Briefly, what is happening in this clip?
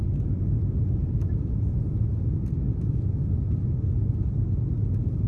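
Steady low rumble of Airbus A330-300 cabin noise, engines and airflow, heard from inside the passenger cabin, with a few faint ticks.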